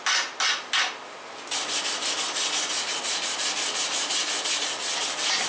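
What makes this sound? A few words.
chipping hammer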